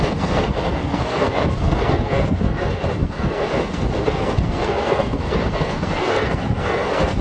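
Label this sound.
freight train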